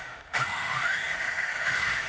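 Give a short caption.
Brushless electric motor and gear drivetrain of a 1/16-scale four-wheel-drive mini rally RC car, heard from on board: a high whine that rises and falls in pitch with the throttle.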